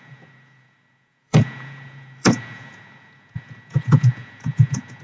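Computer keyboard keystrokes while typing code: two separate louder key presses about a second apart, then a quicker run of softer keystrokes.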